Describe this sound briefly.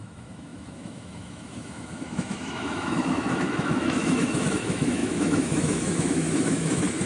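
Ex-JR 205 series electric commuter train passing close by: wheels rumbling and clattering over the rails, with a steady whine above.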